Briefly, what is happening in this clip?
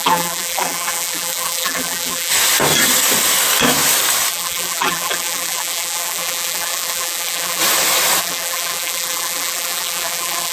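Food sizzling as it fries in oil in a metal pot, with a spoon stirring and scraping against the pot in quick, irregular knocks.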